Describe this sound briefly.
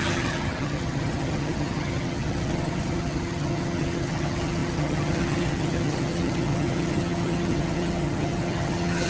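Car driving at speed on a highway.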